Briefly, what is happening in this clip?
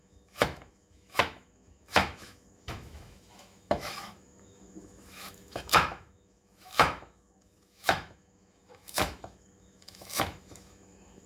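A cleaver-style kitchen knife chopping carrots on a wooden cutting board.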